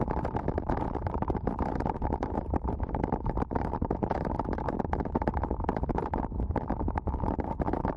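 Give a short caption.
Wind buffeting a bike-mounted camera's microphone with mountain-bike tyres rumbling on a dirt road at about 25 km/h: a steady, dull rush with frequent small jolts from the rough surface.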